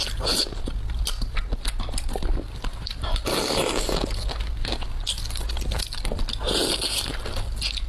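Cooked crab shell cracking and crunching as it is bitten and pulled apart by hand and teeth: a rapid, irregular run of sharp cracks and clicks, with two longer, noisier stretches about halfway and near the end.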